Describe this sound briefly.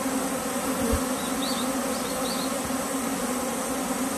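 A honeybee swarm buzzing noisily around its hive box in one steady, dense drone, the sound of a natural swarm gathering around its queen.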